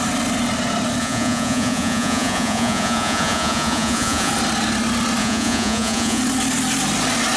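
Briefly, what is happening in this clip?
Off-road vehicle engines working at low revs while crawling over rocks. First comes a tube-frame rock-crawler buggy.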